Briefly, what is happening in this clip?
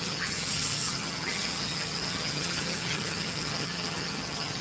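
Outdoor ambience: a steady, high insect drone over a low, continuous rumble.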